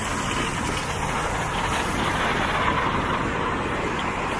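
Steady city street noise with road traffic, heard while riding a bicycle.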